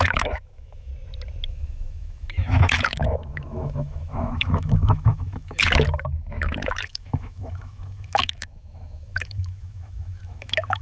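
Sea water sloshing and splashing against a GoPro's housing as the camera dips in and out of the surface, with gurgling while it is under. About five sharp splashes stand out over a steady low rumble.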